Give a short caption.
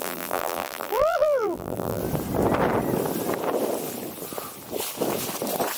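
Rushing hiss of snow spray and wind while riding down through deep powder snow, swelling and fading with each turn.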